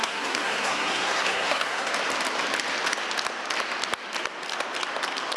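Many children applauding together: a dense, continuous clatter of hand claps, easing slightly about four seconds in.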